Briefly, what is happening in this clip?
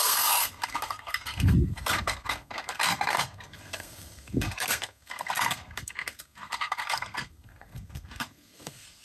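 Plastic and die-cast toy cars being handled on a wooden floor: repeated clicks and knocks as they are set down and bumped together, with longer scrapes and rolling as they are pushed along.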